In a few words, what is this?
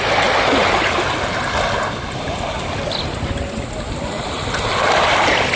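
waves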